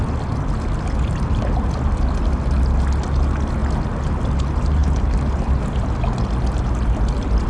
Utena, Lithuania, a streamlet at the bridge